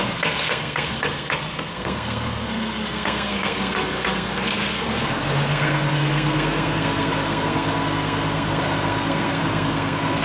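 Engine of a truck-mounted crane running steadily; about five seconds in it steps up to a higher, louder steady run as it works the crane. Over the first half, two runs of sharp knocks, about four a second.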